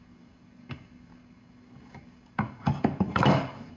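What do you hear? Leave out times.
Plastic and metal parts of a disassembled DeLonghi espresso machine being handled by hand.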